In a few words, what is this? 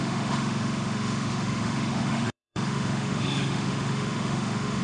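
engine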